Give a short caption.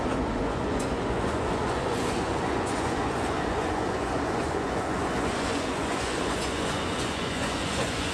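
A locomotive-hauled train passing at close range.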